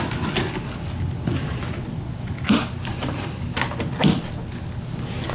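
Cardboard shipping box being opened: a knife slicing its packing tape, then the flaps pulled apart with crinkling and scraping cardboard. Two sharp snaps stand out, a second and a half apart, near the middle.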